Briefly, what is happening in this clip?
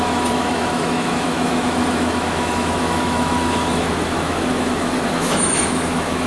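Hiroshima Electric Railway 800 series tram heard from inside the car.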